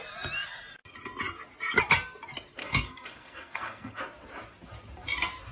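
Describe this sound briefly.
A dog's short vocal sounds, with clinks of dishes in between.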